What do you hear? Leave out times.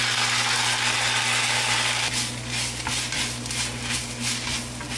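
Kitchen preparation sounds: scattered clinks and taps of dishes and utensils.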